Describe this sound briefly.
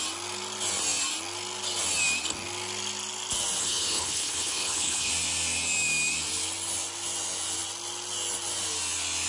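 A motor-driven grinder on a mower-blade sharpening jig grinding the edge of a steel mower blade.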